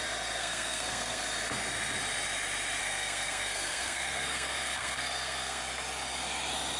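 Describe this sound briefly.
12-volt AVC centrifugal blower fan running steadily, a rush of air with a thin high whine over it.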